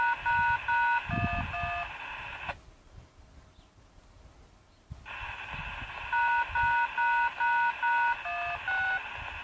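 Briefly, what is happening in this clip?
Radio receiver picking up DTMF activation tones for an outdoor warning siren: a burst of radio hiss carrying five identical two-tone beeps.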